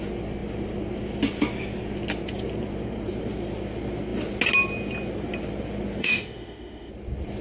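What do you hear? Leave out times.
A metal spoon clinking against a glass bowl: a few light clinks.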